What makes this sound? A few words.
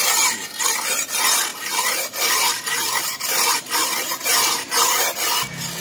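sharpening stone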